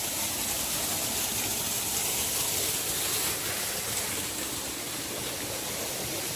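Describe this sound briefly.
Steady rush of river water.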